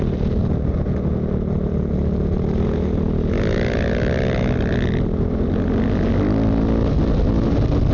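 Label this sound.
motorcycle engine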